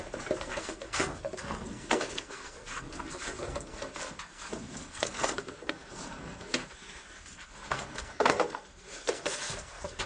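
A caver crawling through a tight rock passage: irregular scraping, rustling and knocking of clothing and gear against the rock, with the loudest scrape about eight and a half seconds in.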